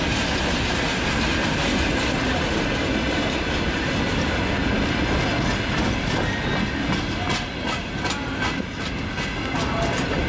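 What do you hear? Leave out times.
Freight train's wagons rolling steadily past at close range: a continuous rumble with the wheels clattering over rail joints in an unbroken run of clicks.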